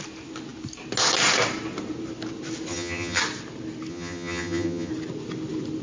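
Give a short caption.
Handling clatter of a GPD Pocket 3 mini laptop: sharp plastic clicks and clacks as its convertible screen is swung round on the hinge and the machine is handled and set down, with keyboard-like tapping.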